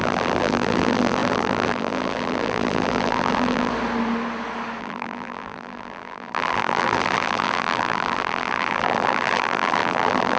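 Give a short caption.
Road traffic on a multi-lane road: vehicles driving past.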